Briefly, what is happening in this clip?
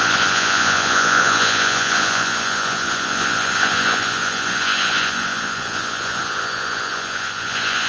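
Steady rush of wind over the microphone of a sportbike ridden at speed.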